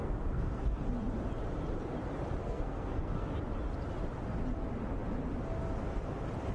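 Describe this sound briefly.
Steady low rumble of the passing container ship Maersk Kansas mixed with wind buffeting the microphone, with a faint steady hum that comes and goes.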